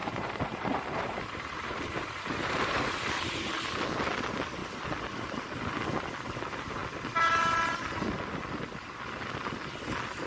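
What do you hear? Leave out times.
Vehicle horn honking in four short, high blasts spread through, with one lower-pitched honk just before the third, over the steady wind and road noise of a motorcycle riding on a wet road.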